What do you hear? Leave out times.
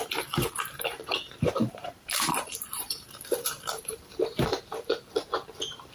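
Close-miked chewing and biting of poundo yam, okra soup and goat meat eaten by hand, a steady run of short wet mouth clicks.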